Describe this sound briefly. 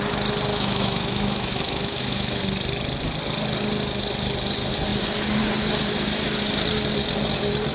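Petrol walk-behind rotary lawn mower starting up.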